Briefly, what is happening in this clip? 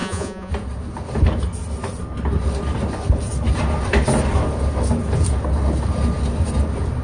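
Sewer inspection camera's push cable being fed along a cast iron drain line: a steady low rumble with scattered knocks and clicks.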